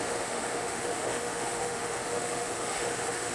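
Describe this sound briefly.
Steady hiss of a glassworking hand torch flame, with a steady hum underneath.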